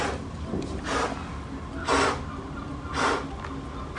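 A man blowing hard through a fabric face mask with an exhalation vent, four short puffs of breath about a second apart, aimed at a lit match.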